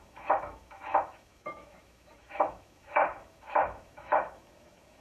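Knife chopping peeled apple on a wooden cutting board: a series of about nine short, sharp strikes, roughly one every half second, with a brief pause about two seconds in.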